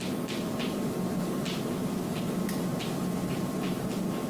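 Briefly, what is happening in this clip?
Chalk writing on a chalkboard.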